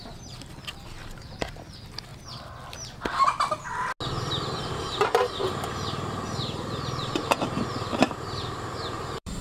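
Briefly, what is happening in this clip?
Birds calling with many quick, short chirps, dense in two spells with a sparser stretch between them.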